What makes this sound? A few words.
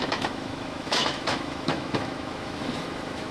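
knocks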